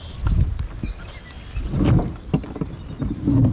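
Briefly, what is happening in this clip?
Irregular low thumps and rustling handling noise from someone walking while carrying a plastic bait bucket by its handle, with a few sharper knocks of the bucket and handle.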